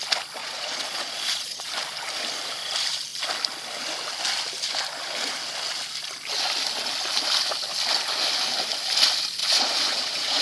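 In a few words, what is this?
water splashing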